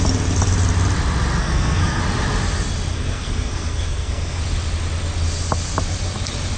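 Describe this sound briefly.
Road traffic on the bridge overhead: a steady low rumble that slowly fades.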